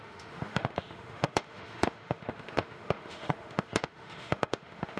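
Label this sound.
fireworks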